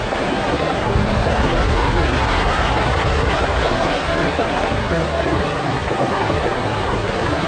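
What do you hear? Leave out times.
Steady rush of flowing, splashing water, an even noise with no distinct events.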